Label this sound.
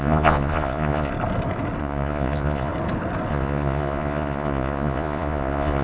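wind noise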